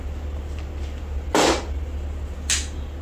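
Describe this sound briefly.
Mahjong tiles clicking sharply as they are drawn, placed and discarded on the table and knocked against other tiles.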